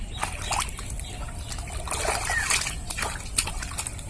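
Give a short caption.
Bare hands working wet mud and muddy water: irregular squelches, wet slaps and small sloshes, with short sucking blips as the mud is pressed and pulled.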